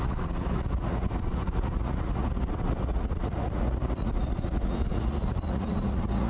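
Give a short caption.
Inside a car at motorway speed: a steady engine drone with road and tyre rumble and wind noise, the car cruising at an even speed.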